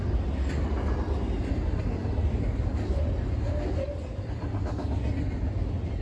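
Double-stack intermodal freight cars rolling past on steel wheels: a steady rumble of wheels on rail with scattered clicks, easing slightly near the end as the tail of the train goes by.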